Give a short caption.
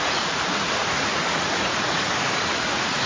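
Steady rush of falling water from a pair of jungle waterfalls, an even hiss with no rhythm. A few faint clicks are scattered through it.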